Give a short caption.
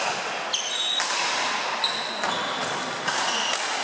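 Badminton rally: rackets striking a shuttlecock in sharp cracks several times, with short high squeaks of court shoes on the sports-hall floor in between.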